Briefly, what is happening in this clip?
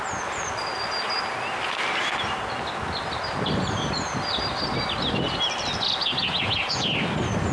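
Small songbirds chirping and trilling in short repeated calls over a quiet background.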